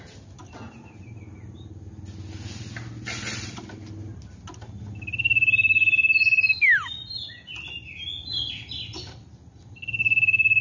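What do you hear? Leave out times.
Common iora singing: six long, steady whistles, each ending in a sharp downward slur, given in three pairs with a burst of short chattering notes between the two whistles of each pair.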